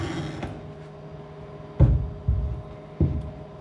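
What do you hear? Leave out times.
Kitchen knife working a conger eel on a wooden cutting board: scattered taps and knocks of the blade on the board, a few louder thumps, and two short scraping rasps of the blade along the fish, over a steady low hum.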